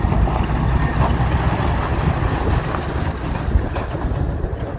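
A 1983 GMC 6500 grain truck's gasoline engine running as the truck drives off, a steady low rumble that grows fainter as it moves away.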